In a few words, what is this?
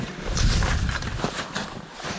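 ice chisel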